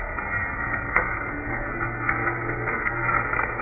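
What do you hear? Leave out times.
Hand-held sparklers fizzing, with a scatter of small sharp crackles and a low rumble underneath.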